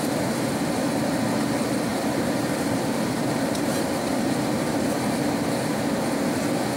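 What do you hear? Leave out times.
Steady cabin noise inside an Airbus A380-861 in flight: a constant rush of airflow with the hum of its Engine Alliance GP7200 engines, heaviest in a low, even drone.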